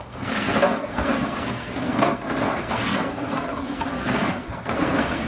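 Hard plastic wheels of a toddler's ride-on tricycle rolling and scraping on a vinyl floor as the trike is spun around, a rushing noise that swells about half a second in and surges unevenly.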